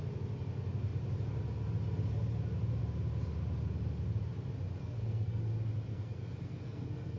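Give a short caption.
A NABI 40-SFW transit bus with a Cummins ISL9 diesel engine, heard from on board while running: a steady, deep rumble.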